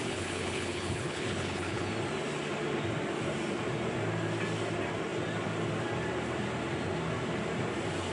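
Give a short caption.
Milling machine running with a steady machine-shop drone and a low hum.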